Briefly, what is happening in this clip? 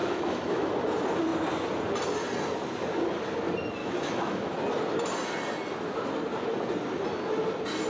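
Loaded covered hopper cars of a freight train rolling past steadily, with a continuous rumble of wheels on rail and irregular sharp clacks as the wheels cross the rail joints and the road crossing.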